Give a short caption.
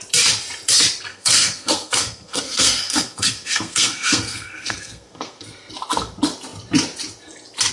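Potato masher pressing through thawed fruit chunks in a pot.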